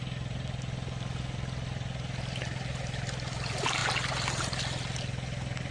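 Muffled underwater sound picked up through a diver's camera: a faint, steady low hum with a wash of water noise, and a short rush of noise about three and a half seconds in.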